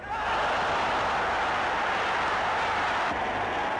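Large stadium crowd cheering, a steady dense wall of noise that comes up about half a second in and thins slightly near the end.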